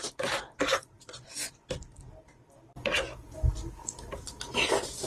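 Metal spoon and fork clicking and scraping against a plate as spicy aloo nimki is scooped up. There is a quick run of clicks, a short pause about two seconds in, then more.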